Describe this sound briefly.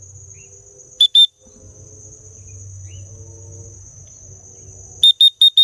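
Insects shrilling in one steady high drone across a rice field. It is cut by piercing short high whistled notes, some single and some in quick runs of three or four, which are much the loudest sounds.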